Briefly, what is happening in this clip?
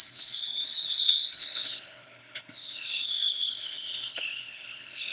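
Sped-up audio of induction magnetometer data carrying a Pc1 geomagnetic pulsation, ion cyclotron waves in the magnetosphere.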